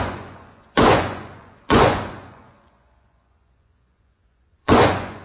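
Four pistol shots from a CZ P10 C handgun at an indoor range, each ringing off in echo for most of a second: three about a second apart, then a fourth after a pause of about three seconds.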